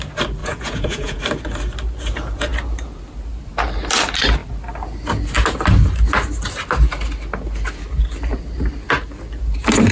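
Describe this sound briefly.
Hard plastic washing-machine door parts handled and pulled apart by hand: a run of small irregular clicks and rattles.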